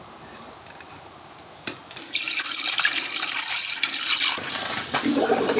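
Water running from a tap, starting about two seconds in after a single click, with a lower, fuller splashing sound in the second half.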